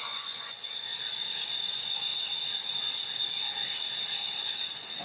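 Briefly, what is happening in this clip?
Large band saw ripping planks of timber: a steady, high-pitched hiss of the blade cutting through wood, which dips briefly a few times.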